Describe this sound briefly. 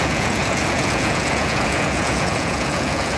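A belt-driven John Deere threshing machine running, a dense steady mechanical noise from its belts, pulleys and shaking parts as it threshes grain.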